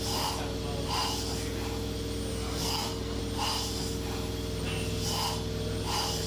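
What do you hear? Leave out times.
1870s single-cylinder stationary steam engine running.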